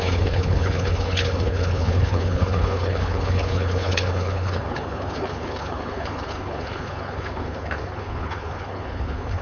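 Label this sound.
tractor engine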